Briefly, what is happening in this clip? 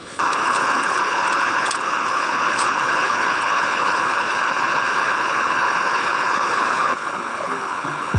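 Backpacking canister gas stove being lit.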